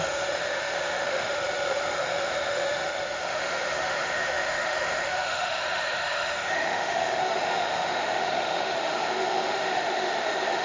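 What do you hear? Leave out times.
Hand-held electric heat gun blowing steadily with a whine from its motor.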